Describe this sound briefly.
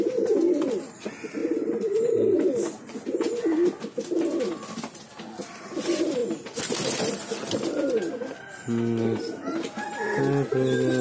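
Domestic pigeons cooing over and over, low wavering coos.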